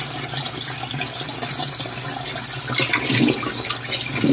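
Kitchen faucet running a thin, steady stream of water into a plastic basin in a stainless steel sink, with a few small splashes near the end.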